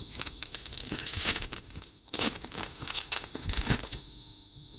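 Foil wrapper of a Select Footy Stars trading-card pack being torn open and crinkled by hand in several quick rips, loudest about one and a half seconds in, stopping about four seconds in.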